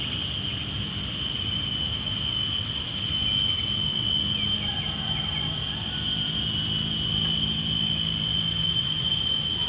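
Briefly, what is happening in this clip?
Steady, high-pitched insect drone.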